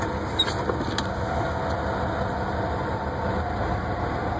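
A 1995 Ford F-150's engine idling steadily through a straight-piped 2.5-inch exhaust, a low, even rumble, with a few faint clicks about half a second in.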